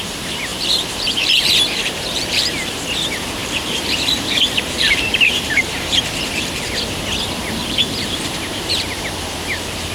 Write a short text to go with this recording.
Birdsong, Traffic Sound, Evening farmland, Zoom H2n MS+XY